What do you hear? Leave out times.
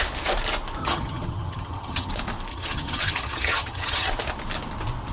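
Foil wrappers of 2023 Panini Rookies & Stars football card packs being torn open and crinkled by hand, with cards handled. It is faint: a run of short, sharp crackles and rips.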